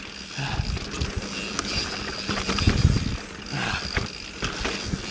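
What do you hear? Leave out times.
Yeti SB 4.5 mountain bike rolling over rough dirt singletrack: tyre noise with scattered clicks and knocks from the bike, and low rumbles of wind on the microphone.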